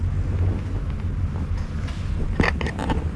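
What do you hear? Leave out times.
Steady low rumble of a paint spray booth's ventilation.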